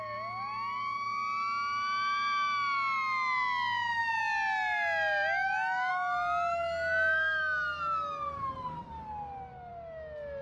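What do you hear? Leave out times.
Sirens of a 1968 Seagrave FWD fire truck over its engine. Heard first from inside the cab, one siren winds slowly down in pitch.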